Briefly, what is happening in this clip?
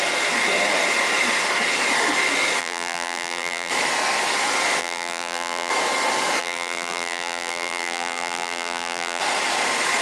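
Handheld hair dryer blowing steadily to dry freshly brushed acrylic paint, with a faint steady whine in its rush of air.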